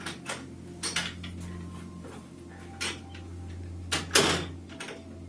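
A front door with a rim night latch being unlatched, opened and pulled shut: a run of clicks and knocks, the loudest about four seconds in, over a steady low hum.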